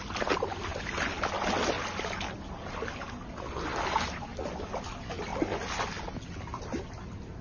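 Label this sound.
wading footsteps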